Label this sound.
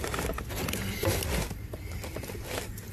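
kayak handling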